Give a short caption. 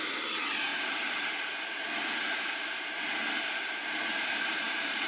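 K-60G model jet turbine running at high speed, around 160,000 rpm, its whine shifting in pitch as the throttle is moved.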